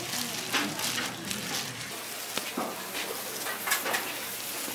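Gimbap being rolled by hand in thin plastic gloves: the gloves crinkle and the fillings rustle in irregular short crackles as the hands press and roll, over a steady background hiss.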